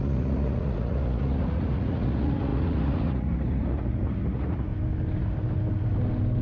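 Motorcycle engine running under way, with wind rushing over the camera's microphone. The high hiss drops away abruptly about three seconds in.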